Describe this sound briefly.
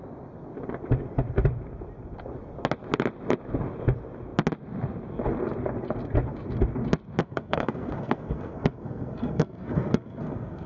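Aerial fireworks display.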